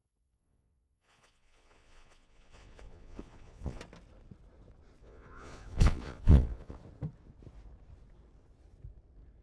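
Scuffling movement with a few knocks, then two very loud, heavy thuds about half a second apart in the middle.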